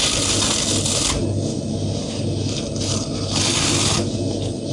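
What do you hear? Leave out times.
Soapy yellow sponge being ripped apart by hand.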